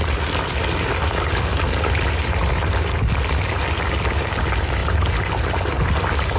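Pişi dough deep-frying in hot oil: a steady sizzle full of small crackling pops over a low steady rumble, with two dull thumps, one midway and one near the end.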